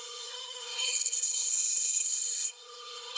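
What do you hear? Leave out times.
A few light handling clicks.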